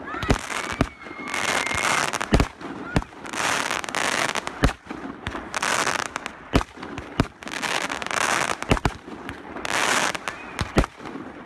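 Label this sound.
fireworks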